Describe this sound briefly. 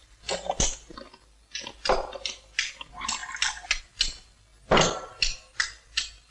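Irregular clatter of crockery and chopsticks.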